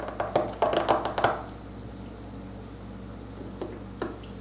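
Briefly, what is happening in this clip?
Steel seal-carving knife scraping and chipping into the face of a stone seal in short strokes.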